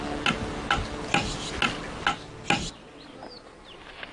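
A steady series of sharp ticks or knocks, about two a second, seven in all, stopping abruptly about three seconds in.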